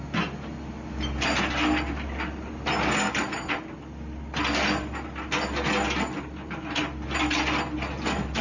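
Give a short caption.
Sany hydraulic excavator running, its diesel engine humming steadily under dense, irregular metallic clanks and rattles as the arm, bucket and blade are worked.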